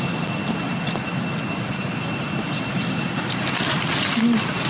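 Rustling and scuffing close by as a macaque moves over dry leaf litter, in a few loud bursts near the end, over a steady outdoor background with a faint high steady tone.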